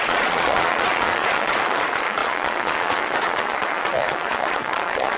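Loud, steady applause from a large audience: a dense clatter of many hands clapping.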